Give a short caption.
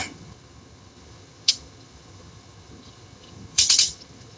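Small plastic containers clicking as they are handled: a few single sharp clicks.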